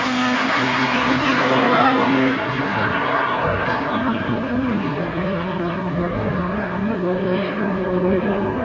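Cars passing on a race track at speed. The first passes close, its engine held at a steady high pitch with loud rushing noise for about three seconds. After that the sound drops, and a car's engine is heard further off, changing pitch as it goes.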